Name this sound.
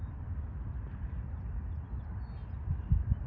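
ambience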